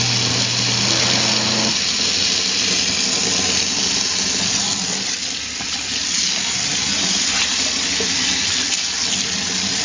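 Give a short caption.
Water running from a faucet into a plastic utility sink, a steady stream splashing onto the basin floor by the drain.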